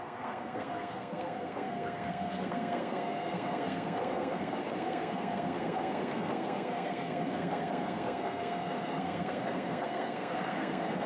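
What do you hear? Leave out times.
Railway level-crossing bell ringing while a JR East E233-series electric train passes over the crossing, its wheels clattering on the rail.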